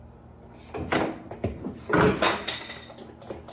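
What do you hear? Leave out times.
A wooden board set down and pressed onto a 2x4 bending jig holding a heat-softened vinyl plank.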